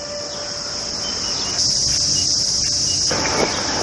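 Insects chirring in a continuous high-pitched buzz, a little louder for a second or so mid-way.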